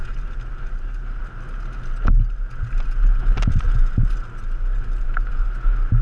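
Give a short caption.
Mountain bike descending a dirt singletrack at speed, heard from a helmet-mounted camera: wind rumble on the microphone, tyre and trail noise, and a steady high buzz underneath.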